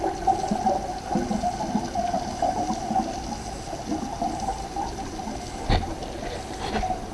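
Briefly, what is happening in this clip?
Scuba diver breathing through a regulator, heard underwater.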